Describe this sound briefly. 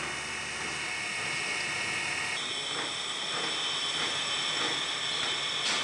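CNC milling machine cutting a cast aluminium gearbox housing under flood coolant. The spindle and cutter give a steady high whine with a hiss.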